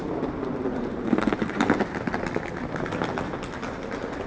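City street ambience: a steady mix of traffic and street noise with scattered clicks and clatter, loudest about one and a half seconds in.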